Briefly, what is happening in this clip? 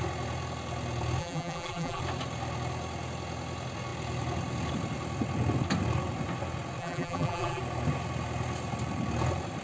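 Diesel engine of a JCB 3DX backhoe loader running under load while it loads soil into a tipper truck. The engine note swells up and down.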